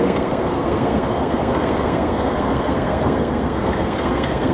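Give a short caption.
Freight train of covered hoppers and diesel locomotives rolling past close by, a steady rumble with wheels clicking over the rail joints.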